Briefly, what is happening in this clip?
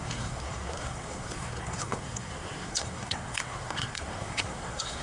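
Someone eating mutton curry with the hands: biting and chewing meat off a leg piece.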